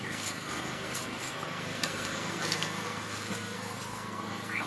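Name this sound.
engine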